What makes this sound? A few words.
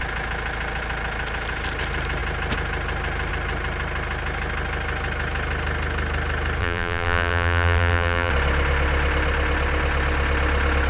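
tractor engine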